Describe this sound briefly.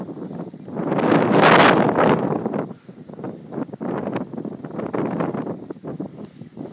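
Wind buffeting the microphone in uneven gusts.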